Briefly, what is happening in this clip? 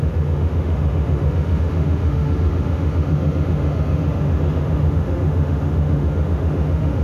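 Steady low drone of running ship's engine-room machinery, heard from inside an opened main-engine cylinder liner.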